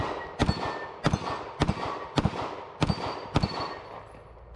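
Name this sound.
pistol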